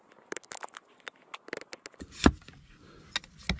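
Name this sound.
hand saw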